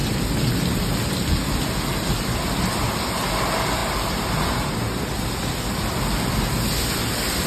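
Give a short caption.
Heavy rain pouring down in strong, gusty wind: a steady rushing hiss.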